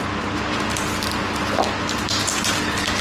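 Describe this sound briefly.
Hands handling and turning over a small cardboard product box: scattered light taps, scrapes and rustles.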